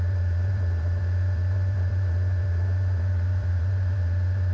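Steady low electrical hum with a faint even hiss: the background noise of the recording setup.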